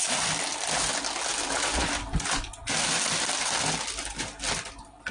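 Plastic bag crinkling and crackling as it is handled and opened, with a brief break about halfway and dying away near the end.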